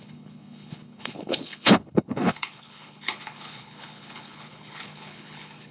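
Metal spatula scraping and clinking against a stainless steel frying pan as it is worked under a pancake, with a loud clatter of knocks about one and a half seconds in and lighter clicks after.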